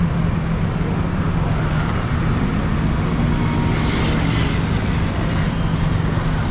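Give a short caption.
City street ambience: a steady low hum of motor vehicle engines, with passersby's voices now and then.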